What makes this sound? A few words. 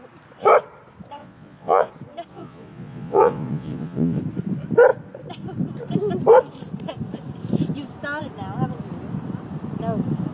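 dog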